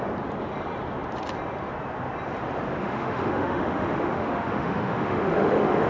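Pair of Norfolk Southern EMD GP38-2 diesel locomotives approaching slowly, their engines' steady rumble growing louder.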